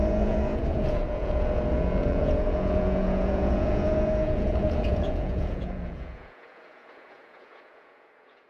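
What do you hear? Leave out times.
Suzuki Swift Sport rally car engine heard from inside the caged cabin, driven hard on a stage. The revs climb and drop repeatedly through gear changes and lifts.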